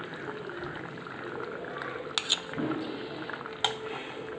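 Fish gravy simmering in a steel kadai with a steady low bubbling, while metal utensils clink sharply against the pan: a quick double clink about two and a half seconds in and one more clink a second later, as fried fish pieces are put in.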